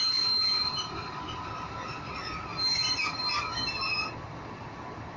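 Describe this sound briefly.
Diesel locomotive's wheels and brakes squealing in high ringing tones as it brakes to a stop.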